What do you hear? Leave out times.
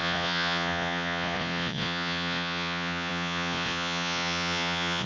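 Hornby model train running past on the layout track: a steady rushing whirr of motor and wheels on rail that eases off slightly. Two sharp clicks cut through it.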